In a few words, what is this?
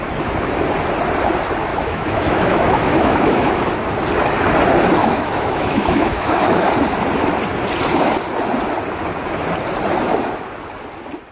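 lake waves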